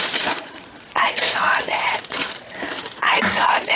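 Tissue paper rustling and crinkling in a few irregular bursts as it is pulled open by hand.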